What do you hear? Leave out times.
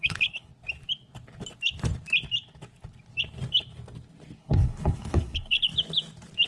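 Three-week-old chicks peeping in a steady stream of short, high chirps while they peck feed from a ceramic dish.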